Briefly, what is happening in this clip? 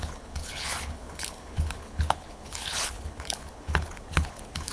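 Silicone spatula mixing granulated sugar into softened cream cheese in a glass bowl.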